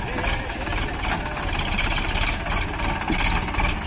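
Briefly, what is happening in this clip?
Sonalika DI 47 RX tractor's three-cylinder diesel engine running as it hauls a trolley loaded with soil.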